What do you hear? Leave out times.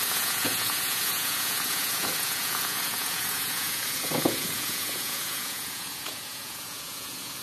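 Shark meat with oyster sauce sizzling in hot oil in a wok.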